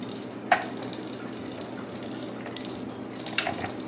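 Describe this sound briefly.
Clear plastic hamster ball, with a small ball loose inside, rolling and knocking on a hardwood floor as kittens bat it.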